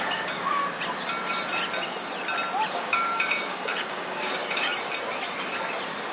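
Many small livestock bells clinking and tinkling irregularly, overlapping, as the animals wearing them move about.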